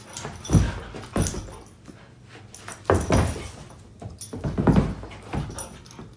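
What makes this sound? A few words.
dog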